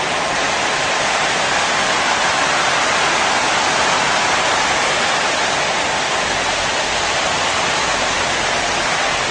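Heavy rain pouring down, a steady, even hiss.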